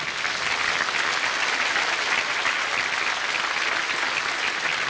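A large crowd applauding: dense, steady clapping.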